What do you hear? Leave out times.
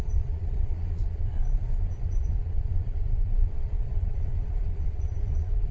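Container ship's engines and machinery running with a steady low rumble and a faint steady hum while the ship manoeuvres off its berth.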